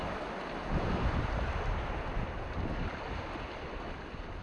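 Rushing river water with wind buffeting the microphone in uneven low gusts, slowly growing quieter.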